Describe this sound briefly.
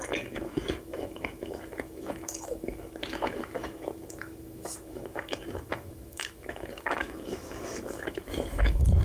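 Close-miked eating: chewing and biting on chicken curry and puri, with many small wet mouth clicks and smacks.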